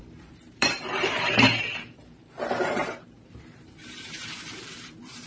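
Kitchenware being handled on a marble countertop: a sudden clatter of dishes about half a second in, a second shorter one, then a softer scraping as a large glazed earthenware dish is drawn across the counter.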